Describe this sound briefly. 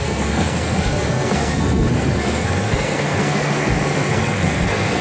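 Surf breaking and washing up a sandy beach, with wind buffeting the microphone in an uneven low rumble.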